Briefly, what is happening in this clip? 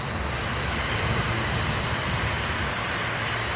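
Double-stack container freight train running past on steel rails: a steady rush of wheel-and-rail noise that eases as the train draws away.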